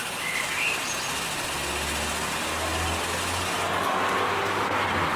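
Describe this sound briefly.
Hookah's water base bubbling as smoke is drawn through the hose.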